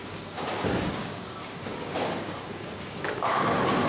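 Tenpin bowling ball released and landing on the wooden lane with a deep thud about a second in, then rolling. Near the end comes a loud, drawn-out clatter of pins being struck, echoing in the large hall.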